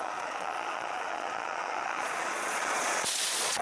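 Surf washing in the shallows, heard close at water level as a steady rushing hiss. About three seconds in, a breaking wave reaches the microphone and the hiss turns suddenly louder and brighter.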